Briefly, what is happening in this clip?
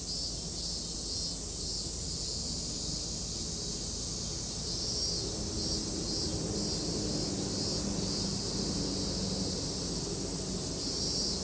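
Outdoor ambience.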